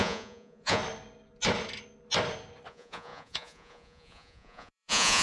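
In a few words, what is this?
hammer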